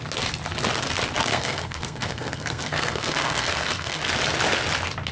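Clear plastic bag crinkling and rustling as it is handled, a dense run of crackles that stops near the end.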